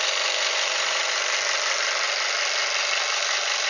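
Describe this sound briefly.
A steady, even hiss-like noise with faint steady tones in it and no low end.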